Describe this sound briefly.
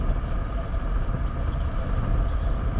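Hero XPulse 200's single-cylinder engine running at a fairly steady speed while the bike is ridden off-road, over a heavy low rumble.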